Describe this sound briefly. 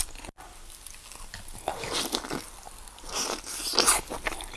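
Chewing and biting close up: a person eating large pan-fried stuffed buns with browned, crisp crusts, giving a run of irregular crunches and mouth clicks.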